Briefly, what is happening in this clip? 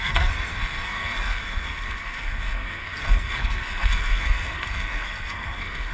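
Mountain bike rolling fast down a dirt downhill trail: tyre noise and wind rush on a helmet-mounted microphone, with knocks and rattles from the bike over bumps.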